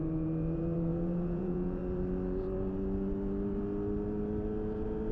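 Kawasaki ZX-25R's 250 cc inline-four engine, freshly serviced and tuned up, running under steady load as the bike is ridden, its pitch climbing slowly as it gains speed, with wind rumble on the microphone.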